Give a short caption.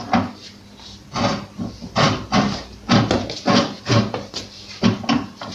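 Car tyre being worked off a steel wheel rim on a homemade tyre changer.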